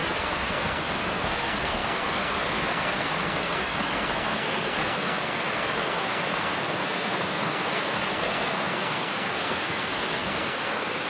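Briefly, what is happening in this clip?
A stream's water rushing steadily and loudly.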